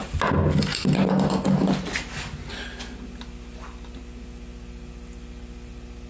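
Metal clattering and scraping as the governor cover is worked off a Turbo 400 transmission's aluminum case, lasting about a second and a half, then only a faint steady hum.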